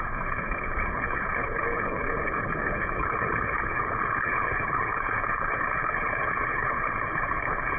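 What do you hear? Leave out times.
Chicken pieces sizzling on a charcoal grill.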